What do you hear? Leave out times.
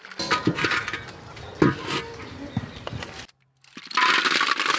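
Hard sea snail shells clattering against one another in a metal mesh strainer, with one sharp crack.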